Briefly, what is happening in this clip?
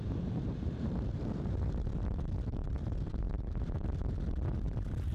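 Loud, steady wind buffeting the microphone, a low rushing roar with no pauses.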